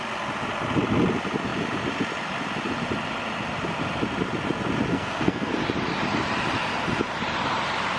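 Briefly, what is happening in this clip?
John Deere compact diesel tractor running a snowblower, the engine holding steady under load as the blower throws snow. The note shifts a few times.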